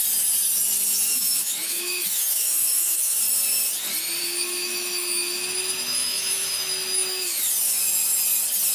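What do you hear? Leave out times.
Table saw cutting a wooden beam lengthwise along the fence.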